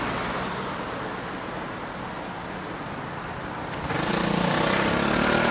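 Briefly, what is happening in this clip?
Road traffic: cars passing one after another, each a swell of tyre and engine noise.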